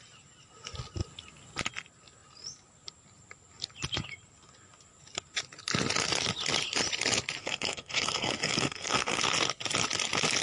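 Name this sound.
birds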